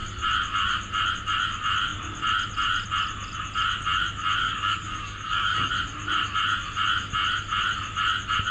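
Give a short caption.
Frog calling from a shallow pond.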